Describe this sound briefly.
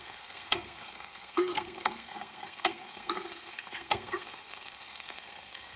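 Pork barbecue skewers sizzling on a Ninja Foodi indoor grill's grate, with metal tongs clicking against the skewers and grate as they are turned.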